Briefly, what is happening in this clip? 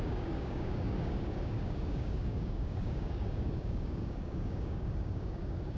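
Steady wind buffeting the microphone of a camera on a vehicle driving a dirt road, with the low rumble of the moving vehicle beneath.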